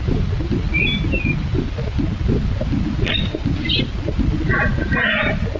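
A few faint bird chirps over a low steady rumble, with the rustle of a fabric backpack being handled and a sharp click a little past the middle.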